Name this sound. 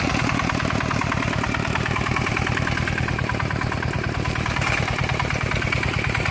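hand tractor engine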